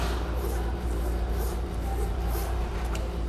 Cachoeira, Bahia, Brazil - O ar da sala
Grava;áo realizada com PCM dentro da sala de aula com o som do ar condicionado e o barulho de uma bolsa se abrindo.